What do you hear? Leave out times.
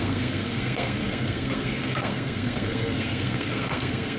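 Chunks of meat and onion sizzling in a nonstick frying pan as they are stirred with a slotted spatula, a steady frying hiss broken by a handful of sharp knocks of the spatula against the pan.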